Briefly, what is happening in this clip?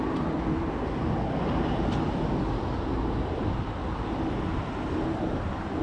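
Steady rolling noise of a hardtail mountain bike's tyres on pavement and wind rushing over the mic of a handlebar-mounted action camera while riding, with car traffic passing on the street alongside.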